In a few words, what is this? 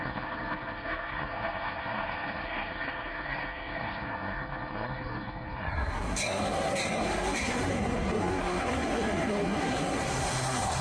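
train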